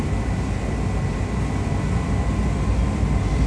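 Steady low background rumble with a faint, thin high tone running through it.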